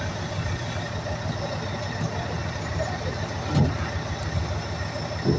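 Fire engine idling steadily, with a sharp knock about four seconds in and a lighter one under two seconds later.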